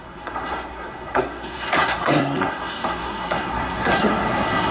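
Skateboard ollie attempts on concrete: the tail snapping down and the board clacking back onto the ground, three sharp knocks in about a second, the last one the loudest.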